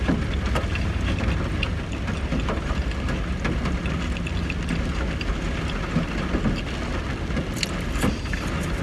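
Steady low rumble inside a car's cabin, with quiet chewing and small mouth clicks from someone eating fast food, and a few sharper ticks near the end.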